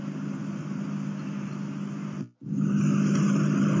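Steady low electrical hum with hiss, the background noise of the narration recording. It cuts out for a moment about two and a half seconds in, then comes back slightly louder.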